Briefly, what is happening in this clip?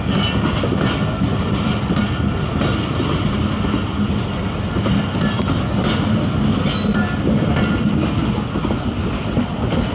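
Pakistan Railways passenger coaches rolling past at speed: a steady rumble with the repeated clack of wheels over rail joints.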